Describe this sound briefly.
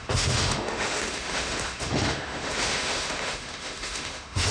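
Hands crushing and scooping crumbled gym chalk: dry, crunchy crumbling and soft powdery rustling in irregular bursts, with a few louder crunches.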